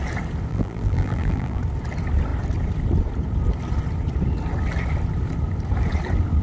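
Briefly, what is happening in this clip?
Steady low rumble of wind buffeting the microphone and river water at the shoreline, with a few faint clicks.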